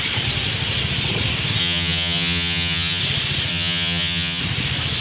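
Steady outdoor background noise: an even hiss over a low rumble, with no distinct event standing out.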